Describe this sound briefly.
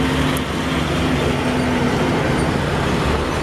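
Busy road traffic: heavy diesel trucks, cars and motorcycles passing, a steady mix of engine noise and tyres on asphalt, with truck engines rising and falling as they go by.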